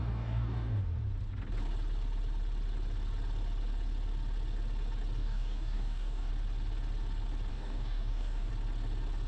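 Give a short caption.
Small fishing boat's engine running steadily.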